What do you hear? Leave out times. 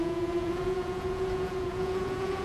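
Motor and propeller of a model aircraft heard from its onboard camera: a steady high whine that climbs slowly in pitch as the throttle is opened up, with air rushing past.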